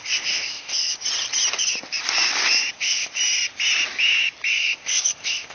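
A bird calling: a steady run of short, high chirping notes, about three a second.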